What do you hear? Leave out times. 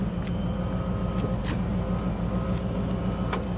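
A black stretch limousine's engine running as the car pulls away and drives off.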